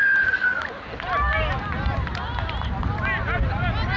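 A referee's whistle, one blast of just under a second that falls slightly in pitch, then many voices of players and spectators shouting and calling out.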